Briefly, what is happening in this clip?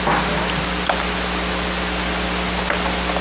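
A few short, sharp clicks as hands handle the case of a Panasonic Toughbook CF-19 tablet.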